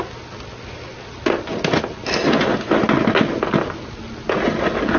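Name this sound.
toy figurines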